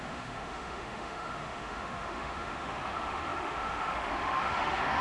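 An NJ Transit bi-level train led by an ALP-46A electric locomotive approaching at high speed. Its noise grows steadily louder as it nears, over a steady high whine.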